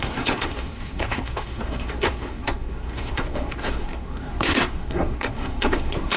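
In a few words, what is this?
printer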